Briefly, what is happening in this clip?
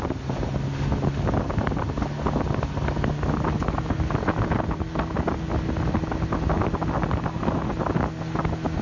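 A 30 hp outboard motor pushing a small aluminium boat at speed: a steady engine drone with wind buffeting the microphone.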